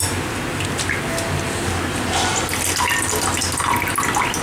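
Water squeezed by hand out of soaked soya chunks, trickling and dripping into a small steel bowl. A brief metal clink right at the start.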